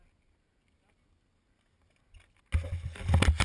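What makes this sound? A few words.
camera handling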